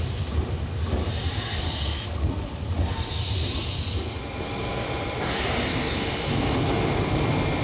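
Semboku Rapid Railway electric commuter train at a station platform: steady running and rail rumble with a hiss of air, and a sharp click just after the start.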